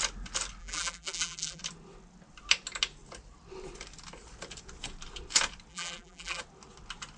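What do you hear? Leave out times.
Many quick, irregular light clicks and rattles of a 2.5 mm hex driver working small screws out of the plastic cover on a Xiaomi M365 Pro scooter's front fork, the metal bit ticking in the screw heads as they turn.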